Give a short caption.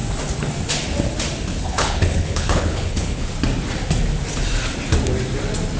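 Footsteps climbing stairs in a stairwell: an irregular run of footfalls and scuffs.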